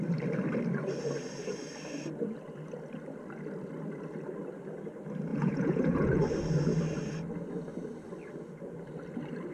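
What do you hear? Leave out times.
Scuba regulator breathing underwater.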